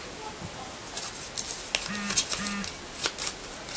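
Small folded paper slip being unfolded by hand: faint crinkling and crackling of paper in a string of short crackles from about a second in. Two short hummed notes from a voice in the middle.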